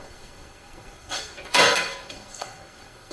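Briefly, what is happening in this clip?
Knocks and clanks of a steel tire carrier arm being handled and fitted at the rear bumper's hinge.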